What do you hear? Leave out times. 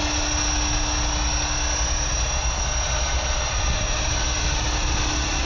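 Align T-Rex 550E electric RC helicopter in flight: a steady high whine from its brushless motor and gears over the hum of the spinning rotors.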